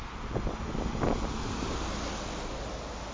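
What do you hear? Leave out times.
Expressway traffic: cars passing by with a steady rush of engine and tyre noise.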